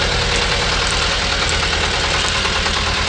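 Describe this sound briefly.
Thaco truck's diesel engine running steadily at low revs.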